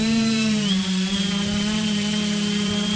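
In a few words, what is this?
drone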